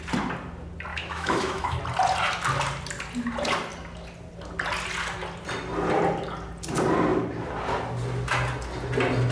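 Bathwater splashing and sloshing in a large plastic basin as it is stirred by hand, in irregular bursts.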